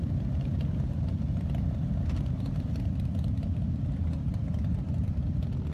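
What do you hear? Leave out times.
Several motorcycle engines running together as a line of motorcycles rolls past at low speed.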